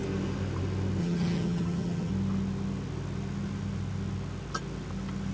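Steady low hum of a car running at idle, heard from inside the cabin, with a couple of faint small ticks.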